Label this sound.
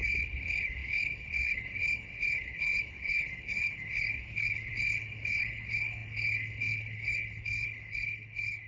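insect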